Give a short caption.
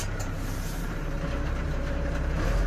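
Pauny 500 tractor's Cummins diesel engine being started from the cab: a few clicks and knocks, three short beeps.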